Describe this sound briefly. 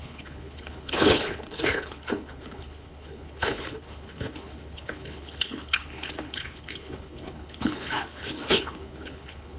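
Mouth eating sounds of wide noodles and lamb intestines in chili oil: slurping and chewing.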